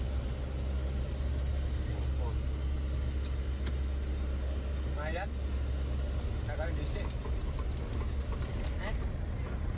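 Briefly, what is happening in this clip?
Steady low rumble of a Mitsubishi Canter-based microbus's engine and road noise, heard from inside the cabin while the bus is under way.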